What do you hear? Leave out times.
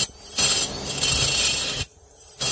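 Hand-held high-speed rotary tool with a carbide burr grinding out the ports of a Yamaha RX135 two-stroke cylinder.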